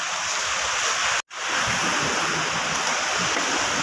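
A steady rushing hiss, like running water or surf, with the sound cutting out completely for a moment about one and a half seconds in.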